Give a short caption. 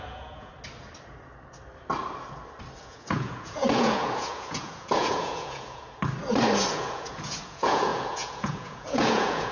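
Tennis rally in a large indoor hall.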